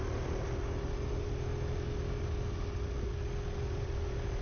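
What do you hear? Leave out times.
Sodi RT8 kart's single-cylinder four-stroke engine heard onboard at racing speed, its note rising and falling as it accelerates down the straights and lifts for the corners, over a heavy rumble of wind on the microphone.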